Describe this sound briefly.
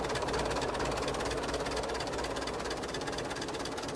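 1915 Dodge Brothers four-cylinder engine idling steadily.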